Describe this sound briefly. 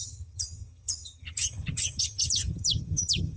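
Saffron finches singing.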